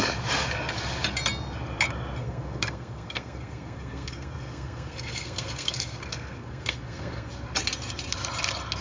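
Scattered clicks, rustles and light metallic clinks of the car's oil dipstick being wiped with a paper napkin and handled close to the microphone, over a faint low hum.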